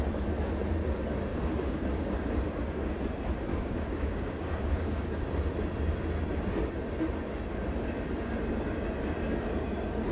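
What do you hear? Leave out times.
Manifest freight train's cars rolling past on the rails: a steady, continuous rumble of wheels on track, heaviest in the low end, with no breaks or changes.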